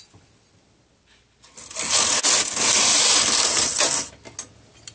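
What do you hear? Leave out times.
Brother 965i standard-gauge knitting machine carriage pushed across the needle bed.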